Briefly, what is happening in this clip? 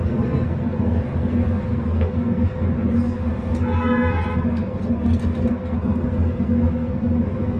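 Steady electrical hum inside a standing tram.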